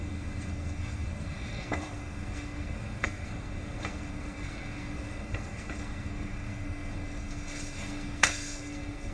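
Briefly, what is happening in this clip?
Soft taps and clicks as a folded kitchen towel dabs and presses a rumali roti cooking on an upturned kadhai, over a steady low hum.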